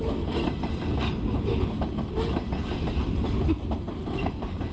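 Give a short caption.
Freight train's covered hopper cars rolling past close by: a steady rumble of steel wheels on rail, with scattered clicks and clacks as the wheels cross rail joints.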